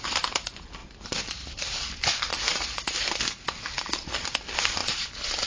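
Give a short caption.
Small clear plastic zip bags of square resin diamond-painting drills being handled and shuffled in the hands, the thin plastic crinkling with many small irregular crackles.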